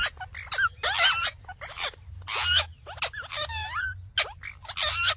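Indian ringneck parakeets squawking and chattering: a quick run of harsh, high-pitched calls, each bending up and down in pitch.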